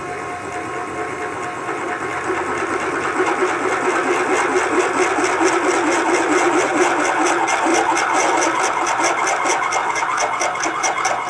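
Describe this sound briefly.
Precision Matthews PM-949TV 3 hp variable-speed milling machine drilling metal with a large twist drill at about 300 RPM under power feed, run dry without coolant: a steady machine whine with the grinding sound of the drill cutting chips.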